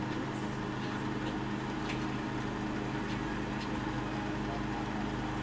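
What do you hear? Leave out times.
Steady low engine hum, like a vehicle or generator idling.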